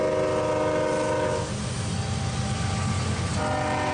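Multi-chime air horn of a CSX diesel freight locomotive sounding a long blast that cuts off about one and a half seconds in, then a second short blast near the end, over the steady low rumble of the locomotives' diesel engines and wheels passing close by.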